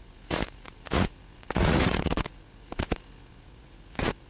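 Radio static on an analog FPV video link's audio: a steady hiss broken by five sudden loud crackling bursts, the longest lasting most of a second near the middle, the sign of the video signal breaking up.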